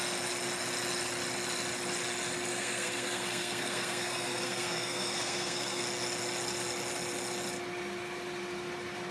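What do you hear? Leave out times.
Wood lathe and dust collector running with a steady motor hum.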